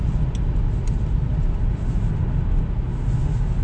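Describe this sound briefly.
Interior noise of a 2009 Jaguar XF 2.7-litre V6 diesel while driving: a steady low rumble of engine and road noise.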